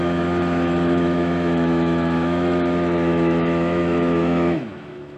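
Outboard motor pushing an inflatable boat, running steadily at speed. Near the end it is throttled back: its pitch drops sharply and it falls to a much quieter idle.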